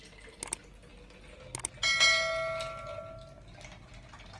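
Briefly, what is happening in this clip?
Chocolate milk poured from cartons into a large glass jar, the pouring pitch rising as the jar fills.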